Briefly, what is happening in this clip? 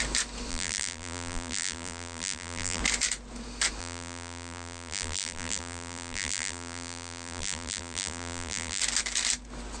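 YJ ChiLong 3x3 speedcube turned fast in a timed solve: bursts of rapid plastic clicking and clacking as the layers turn.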